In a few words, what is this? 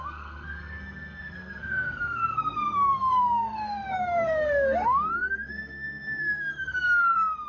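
police siren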